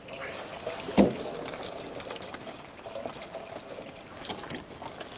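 Water poured from a large plastic jug into a stainless steel basin: a faint, steady splashing trickle. A single short knock comes about a second in.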